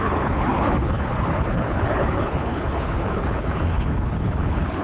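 Qantas Boeing 737-800's twin CFM56 turbofans at takeoff thrust as the jet lifts off and climbs away: a loud, steady roar whose hissing edge fades about half a second in. Strong gusty wind rumbles on the microphone underneath.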